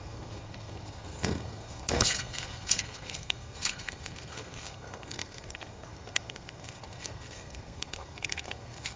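Birds pecking seed from trays on a metal table. Irregular light clicks and taps of bills on seed and seeds scattering, with a louder flurry of knocks and rustling about one and a half to two and a half seconds in.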